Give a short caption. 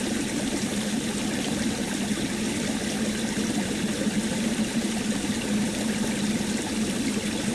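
Steady, unbroken rushing noise like running water, with a constant low hum beneath it.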